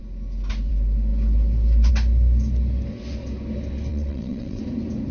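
Airbus A321neo cabin during the takeoff roll: a loud low rumble that builds, then eases about two and a half seconds in, with scattered rattles and clicks.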